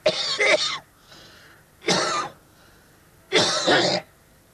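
A man coughing and hacking in three harsh bouts, about a second and a half apart, winded after training exercises.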